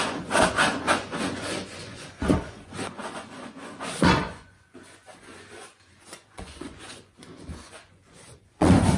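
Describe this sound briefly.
Cardboard shipping box and foam packing being handled.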